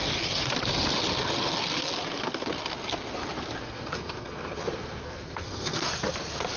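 Skateboard wheels rolling over concrete, with several sharp clacks of the board popping and landing, the loudest near the end.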